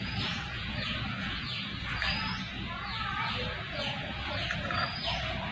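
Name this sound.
bird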